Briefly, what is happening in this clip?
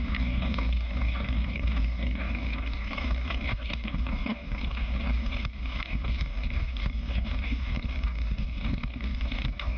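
Wind buffeting a GoPro action camera's microphone on a moving mountain bike, a steady low rumble, with tyre noise and frequent small rattles and clicks from the bike over the track.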